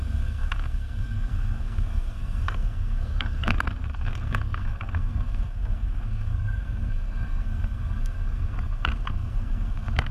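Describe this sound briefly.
ATV engine running steadily under load while riding a rough, muddy trail.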